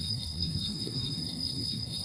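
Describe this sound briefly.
Crickets calling.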